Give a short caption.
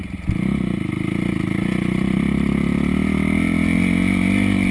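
Dirt bike engine running under throttle while riding, its pitch shifting up and down.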